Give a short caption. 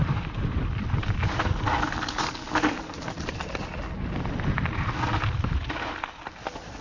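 Wind rumbling on the microphone of a mountain bike riding fast down a gravel trail, with tyres crunching over loose stones and the bike rattling.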